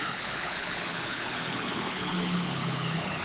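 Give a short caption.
Ford F-150 Lightning's dual electric motors and the spinning dyno rollers whining as the truck runs at around 50 mph on a four-wheel chassis dyno.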